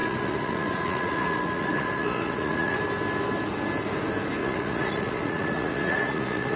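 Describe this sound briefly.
Steady running noise of an electric passenger train heard from inside the carriage, with a faint high whine from the drive under the steady noise.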